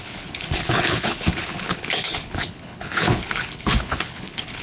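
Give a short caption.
Cardboard box being opened by hand: a box cutter slitting the packing tape, cardboard flaps bending and knocking, and plastic wrap crinkling, with a run of sharp knocks and short tearing rasps.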